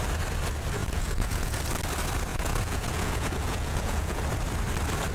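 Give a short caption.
Strong wind buffeting the microphone, a loud, gusty low rumble, over waves breaking and washing across the rocks.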